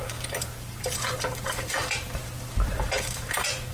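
Scattered light metallic clicks and clinks, with one duller knock about three seconds in, as a Ford 9-inch rear axle housing is tilted on its supports to raise the pinion angle. A low steady hum runs underneath.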